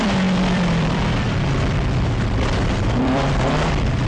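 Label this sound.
car engine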